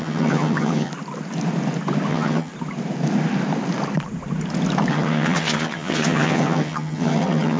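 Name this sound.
kayak paddle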